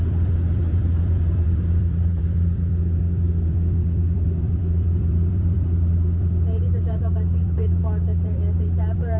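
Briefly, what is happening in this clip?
Steady low drone of a turboprop airliner's engines and propellers heard inside the passenger cabin in cruise.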